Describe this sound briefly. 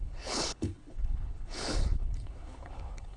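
Wind buffeting the camera microphone in a low rumble, with small clicks and knocks from a baitcasting rod and lure being handled.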